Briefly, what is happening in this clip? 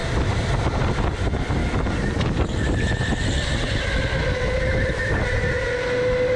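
Electric go-kart motor whining from onboard, its pitch rising and falling repeatedly as the kart speeds up and slows through the corners, over a steady low rumble from the kart on the track.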